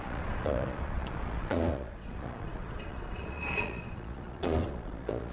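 Metal parts of a Ford 4R100 automatic transmission clanking as they are set down and handled on a metal workbench. Two sharp clanks about three seconds apart, lighter knocks between them, and one short metallic ring.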